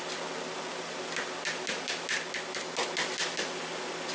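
Kitchen knife chopping hard-boiled eggs on a cutting board: a quick run of about eleven sharp taps of the blade on the board, roughly five a second, starting over a second in and stopping about a second before the end.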